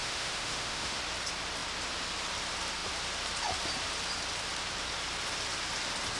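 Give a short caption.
Steady rain falling on trees and fallen leaves, an even, unbroken hiss.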